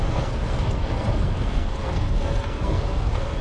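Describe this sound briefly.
Wind rumbling steadily across a GoPro Hero 9's microphone on a moving bicycle, with a few faint clicks and rattles.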